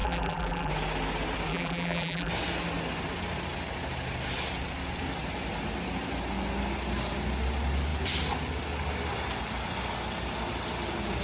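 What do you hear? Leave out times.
Garbage truck engine running, with several knocks and a few short air-brake hisses.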